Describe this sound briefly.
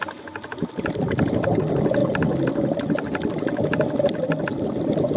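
Scuba diver breathing through a demand regulator, heard underwater: a short high hiss on each inhale.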